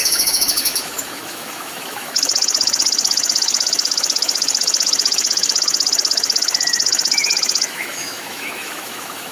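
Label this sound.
songbird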